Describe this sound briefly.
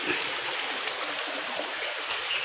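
Steady, even rushing noise outdoors, with a few sharp clicks.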